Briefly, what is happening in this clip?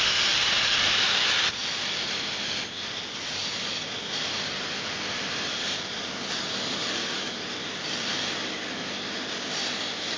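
Handheld electric grinder cutting a groove into a brick wall.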